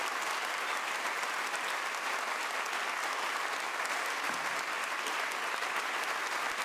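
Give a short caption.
A large audience clapping, steady and even throughout.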